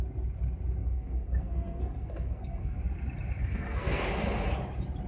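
Steady low rumble of a GAZelle camper van's engine and tyres, heard from inside the cab while driving. About three and a half seconds in, a brief rushing noise swells and fades.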